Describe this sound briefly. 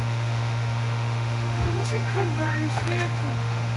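Rear-loader garbage truck's diesel engine idling with a steady hum.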